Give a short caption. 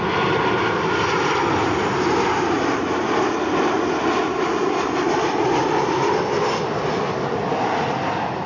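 Jet airliners on landing approach passing low overhead. The first plane's engine noise.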